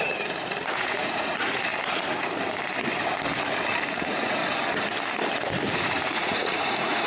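Blank small-arms fire and pyrotechnic charges of a staged battle crackling densely and without pause, many overlapping pops at once.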